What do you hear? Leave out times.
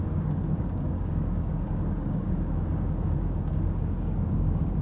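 Steady low rumble of a car driving along, engine and tyre noise heard from inside the cabin.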